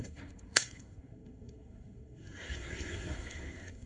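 A rotary cutter sliding along an acrylic ruler and slicing through printed fabric on a cutting mat, a steady rasp for about two seconds starting around halfway in. A sharp tap about a second in as the cutter is picked up or the ruler handled.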